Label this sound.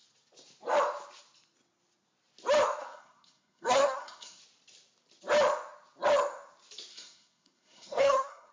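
dog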